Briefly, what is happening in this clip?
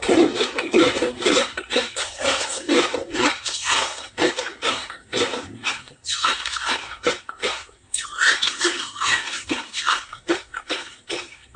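Matcha-coated ice cubes being bitten and crunched close to the microphone, dense cracking in three long bouts with short pauses between.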